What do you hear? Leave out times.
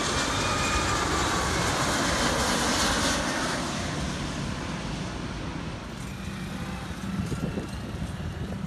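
Jet airliner engines passing low overhead.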